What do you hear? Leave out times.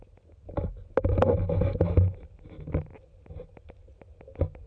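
Muffled low rumble and scattered knocks and clicks of a camera filming under water.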